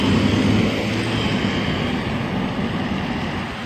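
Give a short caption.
A Dodge Charger drives past across the intersection.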